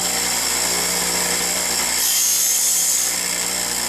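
Bench grinder running steadily with a motor hum. About two seconds in, a twist drill held in a sharpening jig is pressed against the silicon carbide wheel for about a second, giving a high grinding hiss as the drill point is reground.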